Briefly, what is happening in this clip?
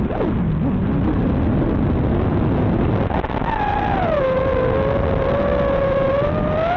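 Quadcopter's brushless motors whining under heavy hiss, as picked up by the onboard FPV camera's microphone.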